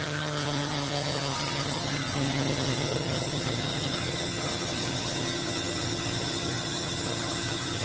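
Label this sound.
angle grinder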